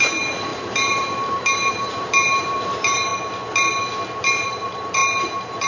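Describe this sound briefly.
Freight cars and an EMD SW1200 switcher locomotive rolling slowly past, their wheels clicking over the rail joints in a steady rhythm.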